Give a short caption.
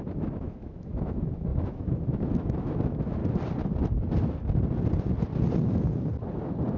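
Wind buffeting the microphone: a loud, uneven, deep rush of noise that masks other sounds.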